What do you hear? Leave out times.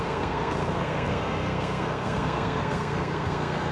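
2007 Moto Guzzi Griso 1100's air-cooled V-twin engine running steadily under way through curves.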